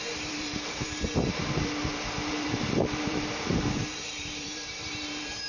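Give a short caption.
Steady mechanical whir and hiss with a constant hum during a test run of a 24-inch pipeline stophead mechanism, its steel linkage slowly moving.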